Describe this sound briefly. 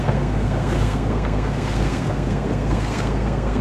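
Motorboat running steadily under way.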